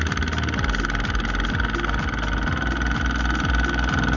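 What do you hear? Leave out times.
Kubota two-wheel tractor's single-cylinder diesel engine running steadily under load as it hauls a trailer of rice sacks through mud, with a steady high whine over the engine note.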